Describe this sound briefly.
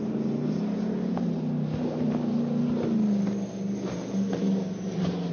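Cigarette 42 powerboat running fast.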